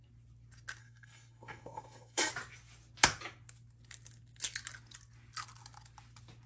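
Eggs cracked by hand into a glass bowl: a few sharp taps of eggshell and glass, the sharpest about three seconds in, with the crunch of shell breaking apart. A steady low hum runs underneath.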